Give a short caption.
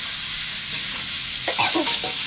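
Food sizzling as it fries in hot oil, with scattered clicks and knocks of a utensil in the pan.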